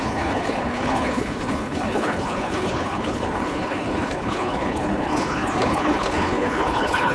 Levent metro station, a week of transit, monday morning - Levent metro station, a week of transit, wednesday afternoon
As sounds go by... will tomorrow be like today?